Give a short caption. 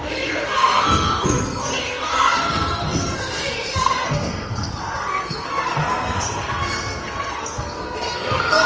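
A basketball bouncing on a hardwood gym floor during live play, with spectators and players talking and calling out throughout, all echoing in a large gym.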